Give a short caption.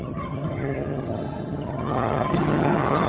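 Volleyball rally in an indoor arena: sharp smacks of the ball being served and hit, over steady crowd noise.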